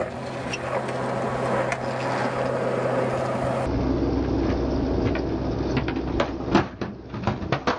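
Skateboard wheels rolling on smooth concrete, a steady rumbling roll with a low hum under it. After a cut about four seconds in, a string of sharp clacks as the board is popped and slapped against the concrete.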